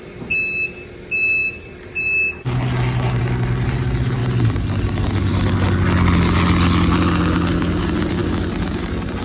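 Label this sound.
truck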